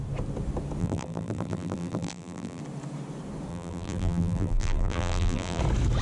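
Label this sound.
fish splash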